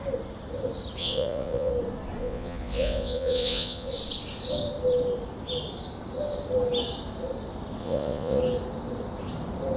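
Small birds chirping and twittering, loudest in a run of four or five arched chirps about two and a half seconds in. Beneath them a pigeon coos low, about once a second.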